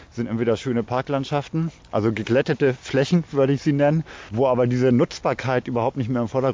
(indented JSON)
{
  "description": "ungeordnete und glatte flächen im öffentlichen raum. eine grosse rasenfläche ist zu einer baustelle geworden...",
  "latitude": "53.52",
  "longitude": "9.98",
  "altitude": "1",
  "timezone": "Europe/Berlin"
}